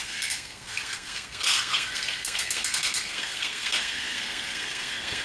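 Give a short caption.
Battery-operated Thomas the Tank Engine toy train running on plastic track, its small motor and gearbox whirring steadily.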